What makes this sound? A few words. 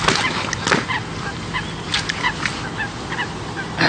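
goose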